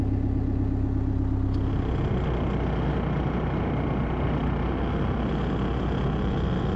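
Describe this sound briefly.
Gehl RT210 compact track loader's diesel engine idling, with metal clanks and knocks as the brush cutter attachment is latched on, and a run of rapid evenly spaced beeps from the machine.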